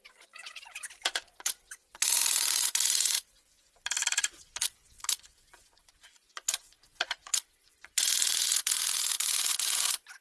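A cordless power drill-driver running in three bursts, about a second, half a second and two seconds long, driving screws into the MDF panels of a speaker cabinet. Sharp knocks and taps from the boards being handled come between the bursts.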